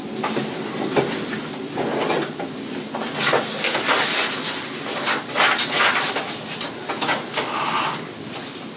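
An irregular run of clicks, knocks and rustles, some louder than others, that stops about eight seconds in.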